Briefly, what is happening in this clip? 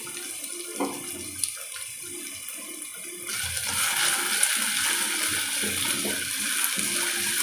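Chopped onion, garlic and bell peppers sizzling in hot oil in a steel pan.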